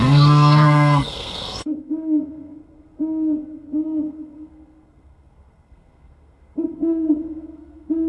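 Sheep bleating, two loud wavering bleats, cut off abruptly about one and a half seconds in. Then an owl hooting: short low hoots in two groups of about four, with a pause of a couple of seconds between them.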